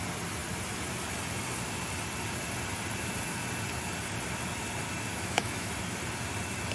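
Pot of soup at a rolling boil, a steady hiss. A single sharp click about five seconds in.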